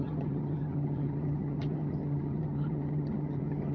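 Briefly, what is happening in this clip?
Steady cabin noise of a Ryanair Boeing 737 airliner in descent: the jet engines and the rush of air past the fuselage, heard from a window seat as an even, low rush.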